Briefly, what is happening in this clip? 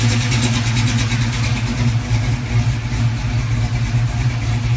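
LS-swapped V8 in a GM G-body car idling steadily, its exhaust run through an X-pipe, with an even low pulsing.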